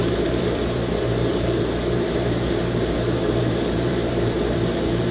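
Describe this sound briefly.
Steady low hum of a rolled-ice-cream cold plate's refrigeration compressor running.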